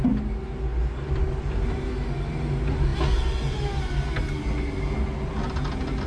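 5-ton electric forklift running, a steady hum and whine from its electric motors. A brief knock comes just after the start and a few clicks near the end.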